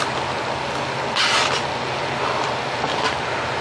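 Steady low room hum and hiss, with a few soft handling noises from a foam model plane being turned in the hands, the clearest a short rustle about 1.2 s in.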